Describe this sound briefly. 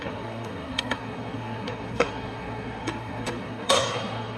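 Scattered clicks and knocks as a rotor removal tool pushes a graphite thrust bearing down into the casing of an HPB 90 energy-recovery turbocharger.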